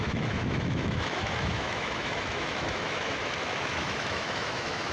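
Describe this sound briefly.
A wheat field burning: a steady rushing, crackling noise of the fire.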